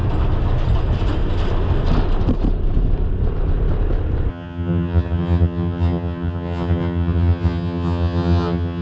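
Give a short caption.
Steady rumble of vehicle and road noise, dense and unbroken.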